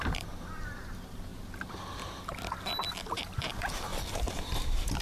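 Handling noise in a bass boat: scattered clicks, knocks and rustling as a freshly caught bass is handled over the deck, with a louder knock near the end. A brief high beep sounds about three seconds in.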